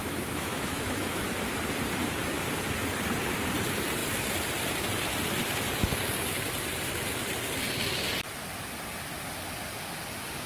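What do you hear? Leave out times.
Rushing water of a small waterfall cascading over rocks into a stream, a steady hiss.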